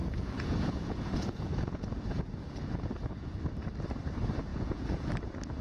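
Wind buffeting the microphone over water rushing and hissing past the hulls of a Hobie 16 catamaran under sail, loud and gusty throughout.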